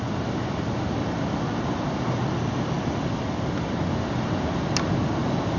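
Steady low outdoor background rumble, with a short sharp tick and a brief high-pitched tone about four and a half seconds in.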